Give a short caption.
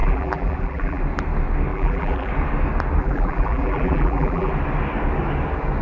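Steady low outdoor rumble of background noise, with a few faint sharp clicks.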